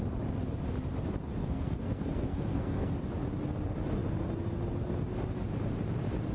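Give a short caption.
Heavy wind rush on the camera microphone at track speed, with the McLaren 12C's twin-turbo V8 faintly underneath.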